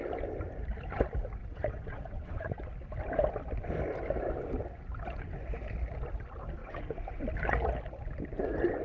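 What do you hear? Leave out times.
A snorkeler breathing slowly and steadily through a snorkel, recorded underwater.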